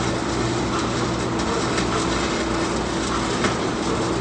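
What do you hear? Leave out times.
Electric arc welding on steel plate.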